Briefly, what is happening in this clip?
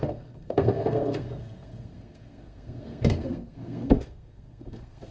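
Internal chassis of an aluminium instrument case being slid out along its rails by the back panel: several metal clunks and knocks.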